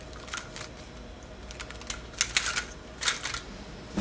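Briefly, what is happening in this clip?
Light plastic clicks and clatters as the links of a flexible black plastic toy-blaster ammo belt knock together while it is handled, in scattered single and double clicks.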